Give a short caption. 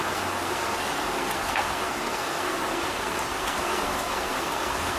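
Steady hiss of rain falling on foliage.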